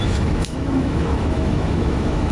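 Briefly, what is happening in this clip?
Pruning scissors snipping shoots off a Sancang (Premna) bonsai.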